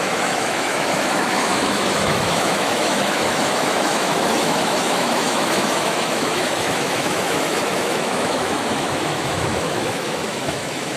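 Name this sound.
stream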